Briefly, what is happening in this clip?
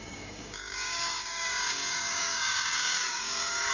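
A faint steady hiss.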